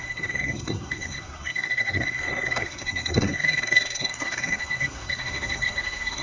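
A handheld pinpointer metal detector sounds a continuous high-pitched alert tone as its tip is held over buried metal, signalling a target in the soil. The tone drops out briefly about a second in and again just after five seconds. Dull scrapes and knocks come from the probe and hand working the dirt.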